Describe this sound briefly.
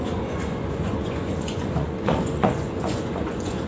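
Two people eating rice and curry by hand from steel plates: scattered small clicks, ticks and clinks of fingers and food against the steel.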